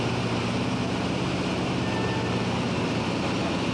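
Lockheed Super Constellation in flight, heard from inside the cabin: the steady drone of its Wright R-3350 radial piston engines and propellers, a loud even roar with a constant low hum.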